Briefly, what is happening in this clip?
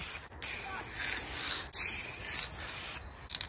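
Aerosol spray-paint can spraying an outline onto a wall.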